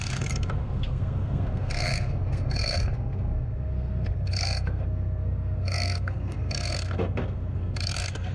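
Shimano Tiagra 130 big-game reel whirring under load from a hooked tuna. A longer whir stops about half a second in, and then come six short spurts of the same sound. A steady low rumble runs underneath.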